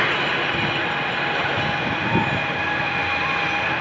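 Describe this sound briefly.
Long-reach demolition excavator running, with a steady whine.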